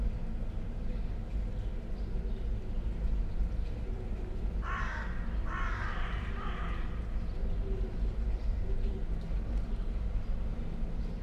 from/behind window, Mladinska, Maribor, Slovenia - crows, pigeons, melting snow
crows, pigeons, melting snow